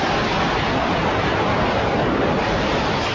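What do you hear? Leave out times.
Steady rushing noise of wind and water on a jet ski's mounted camera while the jet ski moves across the water.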